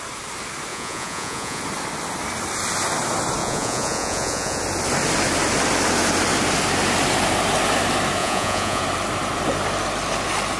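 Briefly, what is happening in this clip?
Floodwater rushing and sloshing as a vehicle drives through a flooded road.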